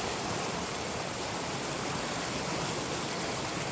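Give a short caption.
Mountain stream water rushing and splashing over rocks: a steady, unbroken rush of white water.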